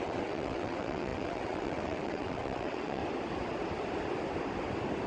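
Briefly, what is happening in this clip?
Ocean surf breaking on a sandy beach: a steady, even rush of waves with no single wave standing out.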